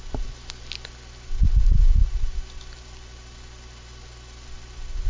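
Steady low hum with a couple of faint clicks, and a cluster of dull low thumps about two seconds in.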